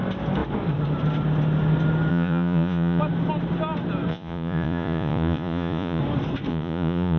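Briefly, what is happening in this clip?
Subaru Impreza N4 rally car's turbocharged flat-four engine heard from inside the cabin at racing speed, revs climbing and dropping again and again through gear changes, with short lifts off the throttle.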